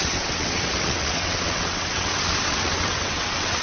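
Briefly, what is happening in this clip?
Sea surf breaking and washing up a sandy beach: a steady rush of waves, with wind rumbling on the microphone.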